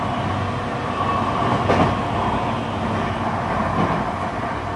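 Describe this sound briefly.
In-cabin running noise of a JR East E235-series electric train's motor car cruising at speed: a steady rumble of wheels on rail with a steady hum from the SiC-VVVF inverter and traction motors.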